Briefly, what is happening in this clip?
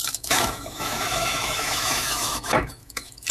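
Thin receipt paper rustling and crinkling in the hand, with several longer scraping stretches of a carbon steel gyuto blade slicing through the paper.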